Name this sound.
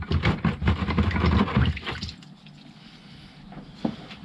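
liquid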